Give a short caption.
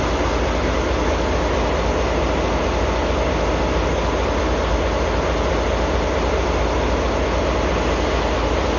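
Diesel locomotive's engine idling steadily, a constant deep rumble, while the train stands at the platform.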